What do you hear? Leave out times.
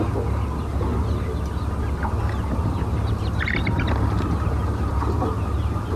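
A flock of white chickens in a shed making soft, scattered clucks and calls.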